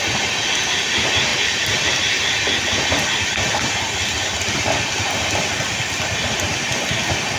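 Express train's passenger coaches rolling past at slowing speed, a steady rumble and hiss of wheels on rail.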